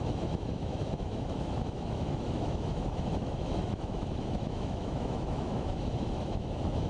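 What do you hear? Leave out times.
Steady wind rush on the microphone of a Honda VFR800X motorcycle cruising at road speed, with the bike's V4 engine and tyre noise blended in beneath it.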